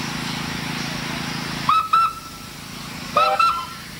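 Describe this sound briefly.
Steam traction engines working under a heavy haul, a steady rumble and hiss, with steam whistles sounding.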